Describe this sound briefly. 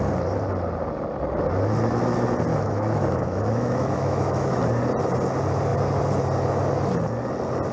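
String trimmer running under load as it cuts grass.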